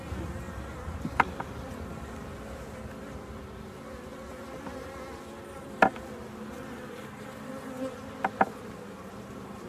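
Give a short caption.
Honey bees buzzing around an open hive in a steady, layered hum, the sound of a calm colony.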